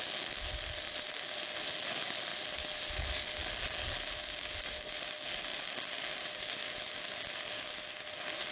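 An E6010 stick electrode arc welding steel on DC: a steady, crackling hiss with fine crackles throughout.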